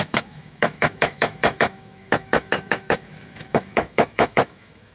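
A wooden block knocking on a plywood-framed mould of freshly poured wet cement: quick runs of sharp knocks, about five a second, with short pauses between the runs. The tapping settles and levels the cement in the frame.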